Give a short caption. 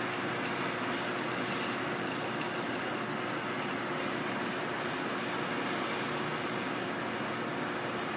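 Propane torch flame burning with a steady hiss while it heats a copper pipe fitting for soldering.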